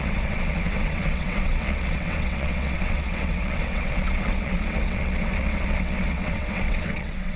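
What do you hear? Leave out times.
Off-road buggy's engine running steadily under load, heard from the cockpit.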